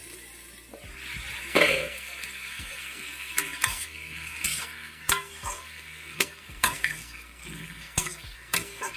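Kohlrabi and potato pieces sizzling as they fry in oil in a metal kadai, while a metal spatula stirs them. From about two and a half seconds in, the spatula clinks against the pan every half second or so.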